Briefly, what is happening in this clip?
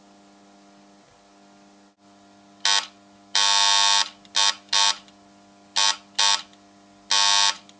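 Electric buzzer sounded by hand with a telegraph key in an irregular string of short and long, Morse-style pulses, over a steady electrical hum.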